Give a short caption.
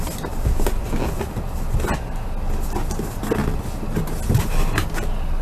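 A cardboard case box being opened and handled by hand: tearing and rustling of cardboard, with scattered light clicks and knocks as the plastic graded card slabs inside are taken out and stacked.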